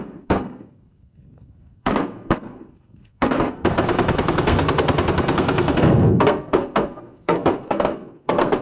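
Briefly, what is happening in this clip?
Automatic gunfire.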